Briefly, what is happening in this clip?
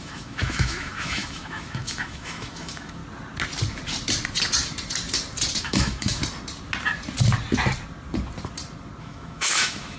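Border terrier playing tug with a braided rope toy, making short dog noises and scuffling in scattered bursts.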